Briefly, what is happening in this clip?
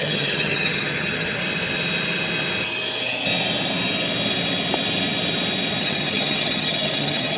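Stick vacuum cleaner running on carpet: a steady motor whine with airflow rush.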